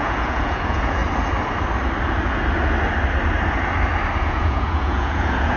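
Siemens Combino tram in motion: a steady rumble and running noise, with one short knock about two-thirds of the way through.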